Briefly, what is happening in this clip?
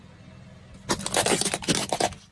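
A car tyre rolling over and crushing plastic objects such as a toy car and bottles, heard as a string of separate sharp cracks and crunches.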